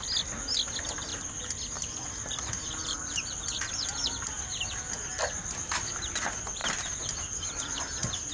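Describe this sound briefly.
Young serama, rosecomb and Siamese chickens peeping and chirping in many short, high calls scattered throughout, over a continuous high-pitched steady whine.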